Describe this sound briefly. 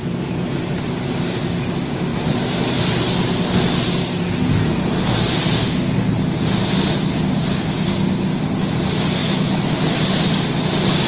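A boat's engine running at a steady hum while the boat moves along the river, with water rushing and splashing against the hull and wind buffeting the microphone.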